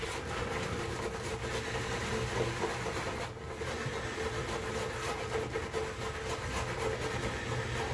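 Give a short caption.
Semogue two-band shaving brush swirled and scrubbed over a lathered face, building shaving soap lather: a faint, steady wet brushing.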